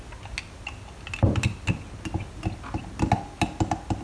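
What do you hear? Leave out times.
Spoon stirring a mix of dish soap and salt in a ceramic mug, clicking and scraping against the inside in quick, irregular taps.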